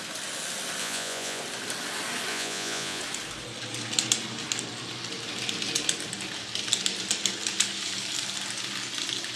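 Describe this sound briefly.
Model trains running on a model railway layout: a steady hum of motors and wheels with clicking as they roll over rail joints and points.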